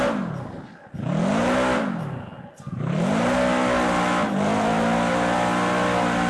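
Side-by-side UTV engine revved hard in repeated bursts, rising and falling three times. It then holds at high revs for about the last two seconds as the machine claws at a steep dirt hill climb.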